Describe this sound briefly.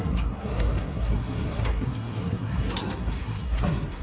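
A large rug being dragged and shuffled into place across a van's metal cargo floor: rustling and scraping with irregular knocks and low thumps.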